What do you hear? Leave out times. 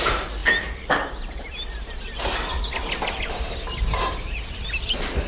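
Scattered knocks and clinks of unfired clay pots and brushwood being handled as a wood-fired pottery kiln is loaded.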